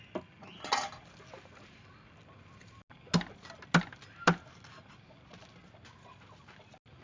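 A large kitchen knife chopping through lemongrass stalks onto a chopping board: three sharp chops about half a second apart in the middle. Near the start, a brief knock and clatter.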